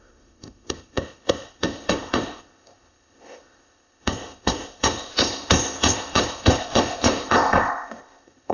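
Claw hammer driving a nail down into the corner joint of a wooden hive roof frame: a run of about seven light taps that grow louder, then after a pause about a dozen firmer, steady blows, roughly three a second.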